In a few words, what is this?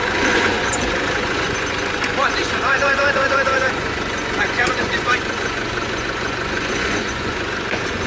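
SUV engine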